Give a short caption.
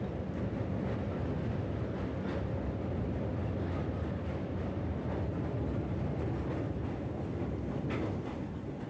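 Passenger train running over a steel truss rail bridge: a loud, steady rumble of wheels on the bridge deck with a fast clickety-clack of rail joints.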